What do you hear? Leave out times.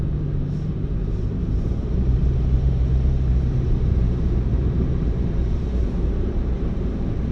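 Car engine and tyre noise heard from inside the cabin while driving: a steady low drone.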